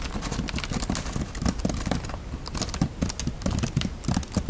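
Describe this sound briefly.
Keys of an Acer Aspire 3 laptop keyboard typed and tapped with long fingernails, a rapid, continuous run of soft key clicks.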